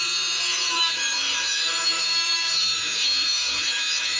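Dremel rotary tool running at high speed, its cutoff disc grinding against metal: a steady whine over a dense grinding hiss. The disc is being worn down to a smaller diameter.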